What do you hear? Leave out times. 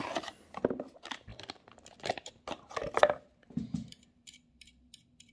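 Small cardboard box and plastic packaging of a 1:64 diecast model car being opened and handled.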